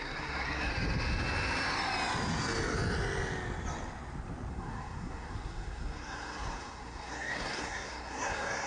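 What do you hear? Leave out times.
Brushless electric motor of a 1:8 RC rally car whining.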